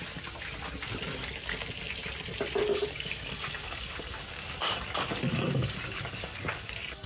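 Water hissing and bubbling in a large steel wok set up as a steamer, with a few sharp knocks and clatters as a woven bamboo steamer basket and a conical metal lid are set on it, the loudest just before five seconds in.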